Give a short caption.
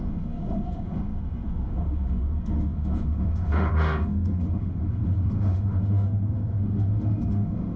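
Tram running along the track.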